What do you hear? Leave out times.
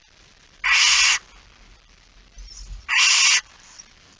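Barn owls in a nest box giving harsh hissing calls.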